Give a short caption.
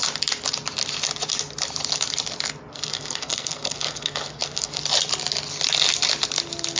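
Foil trading-card pack wrapper crinkling and crackling as it is torn open and handled.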